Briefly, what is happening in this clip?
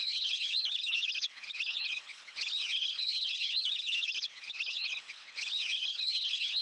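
A flock of lesser whistling ducks (le le nâu) calling, a dense, high-pitched whistled chatter that runs almost without pause.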